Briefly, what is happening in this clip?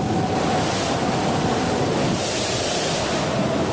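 A 5-inch FPV quadcopter's brushless motors and propellers heard from its onboard camera.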